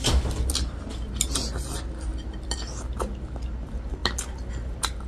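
Close-miked eating sounds: chewing, with scattered sharp clicks of chopsticks and utensils against plates and bowls.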